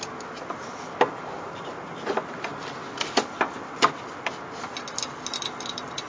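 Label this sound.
hand tool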